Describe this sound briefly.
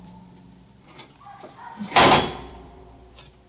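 Three loud metal clanks, each dying away with a short ring, from work on a steel circle sawmill's saw and carriage.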